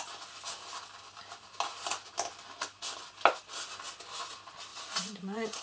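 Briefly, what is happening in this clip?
Thin card and ribbon rustling as a ribbon is threaded through punched holes in a folded card box and pulled through.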